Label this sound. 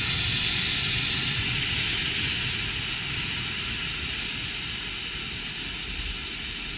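compressed air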